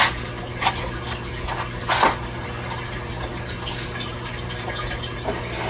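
Small handling clicks and taps, a few scattered ones and one sharper click a little over two seconds in, over a faint steady hum.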